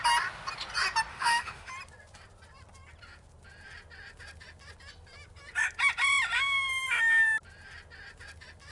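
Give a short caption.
A trio of guinea hens calling.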